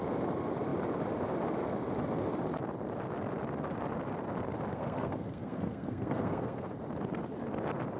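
Loud wind buffeting the microphone while moving along a road at speed, with the vehicle's running noise underneath.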